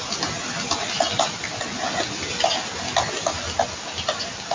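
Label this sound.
stylus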